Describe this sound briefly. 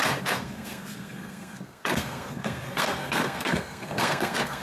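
HP DeskJet 2700-series inkjet printer starting up and printing its information page after a hard reset.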